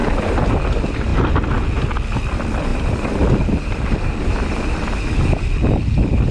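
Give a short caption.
Mountain bike running fast down a dirt singletrack: wind rushing over the camera microphone, tyres rolling on dirt, and frequent short rattles and knocks as the bike hits bumps, with a steady high hum over it.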